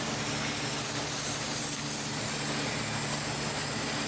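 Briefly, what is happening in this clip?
Aerosol can of High Tack gasket adhesive spraying a coat onto a transmission pan gasket.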